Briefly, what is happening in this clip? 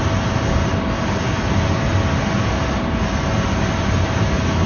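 Samsung SMEC PL60L CNC turning center running: a steady machine hum with a constant whine.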